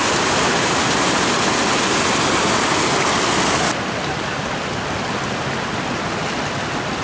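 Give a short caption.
Waterfall on a mountain stream: water pouring steadily, an even rushing noise.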